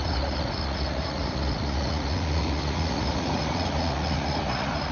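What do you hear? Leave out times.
Street ambience.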